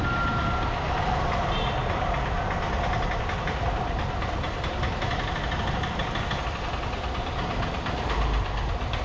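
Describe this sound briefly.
Vehicle driving in road traffic: a steady rumble of engine and road noise.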